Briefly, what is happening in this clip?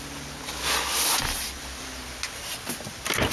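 A few light clicks and knocks of handling inside a 2009 Dodge Ram crew cab.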